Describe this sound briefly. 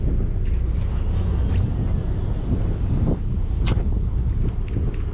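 Steady wind buffeting the microphone on a sportfishing boat at sea, over a low rumble.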